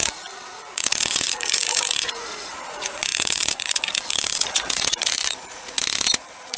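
Wooden pegs scraping and creaking against a wooden rail as they are worked into it, in about nine short rasping bursts with pauses between.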